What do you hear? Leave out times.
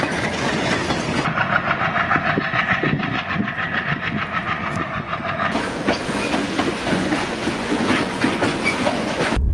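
Diesel freight locomotives running and freight wagons rolling past, the wheels clattering over the rail joints.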